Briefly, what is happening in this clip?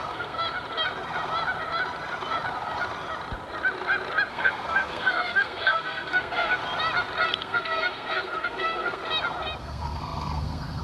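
A flock of Canada geese honking.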